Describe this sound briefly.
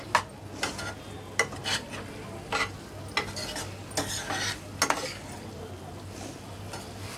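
A metal spatula stirring and gently tossing paneer and vegetables in thick chilli sauce in a pan, with irregular clicks and scrapes against the pan over a steady sizzle of the sauce frying.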